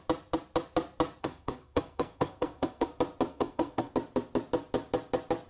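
A spoon tapping rapidly and evenly on model railway track, about seven taps a second, shaking loose ballast off the sleepers. The tapping stops near the end.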